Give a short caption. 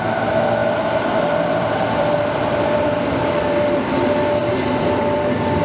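JR East 205 series electric commuter train pulling into the station, its running gear rumbling steadily with squealing from the wheels.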